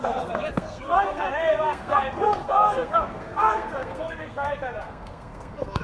berlin, tempelhof - football match
sunday afternoon football match
Berlin, Germany